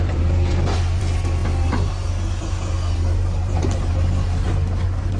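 JCB 3DX backhoe loader's diesel engine running steadily under work with its loader arm, a deep even drone, while dumped mud and clods knock faintly against the tractor trolley a few times.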